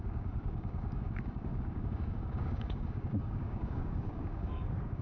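Motorcycle engine running steadily while under way, with one short knock about three seconds in.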